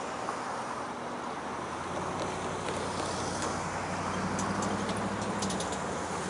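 Steady rolling noise of a passing vehicle, with a few light clicks between about four and five and a half seconds in.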